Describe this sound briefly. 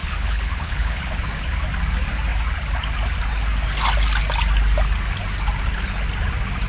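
River water flowing and trickling steadily, with a steady high-pitched tone above it.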